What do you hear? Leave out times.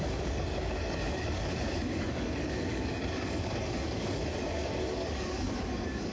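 Loaded autorack freight cars rolling past close by.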